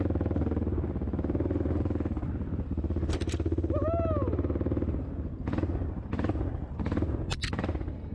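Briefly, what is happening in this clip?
Honda XR650L's single-cylinder four-stroke engine running steadily at low revs along a dirt trail, with several sharp clacks and knocks of the bike over rough ground.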